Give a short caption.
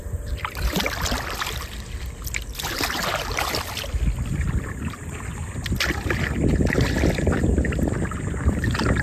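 Kayak paddling: water splashing from the paddle strokes.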